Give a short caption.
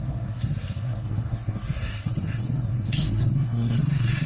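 Insects chirring steadily in the background.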